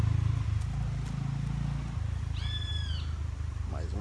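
A steady low hum throughout, and about two and a half seconds in a single short, high call from a bird, its pitch rising and falling in an arch.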